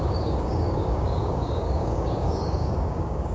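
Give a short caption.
Outdoor ambience.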